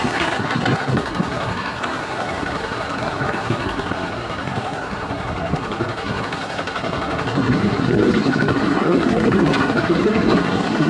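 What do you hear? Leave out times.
Single-cylinder diesel engine of a two-wheel walking tractor running steadily as its cage wheels churn through a flooded rice paddy.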